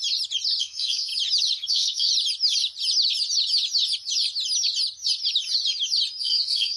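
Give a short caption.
Cattle egret chicks chattering in the nest: a dense, unbroken stream of rapid, high-pitched calls.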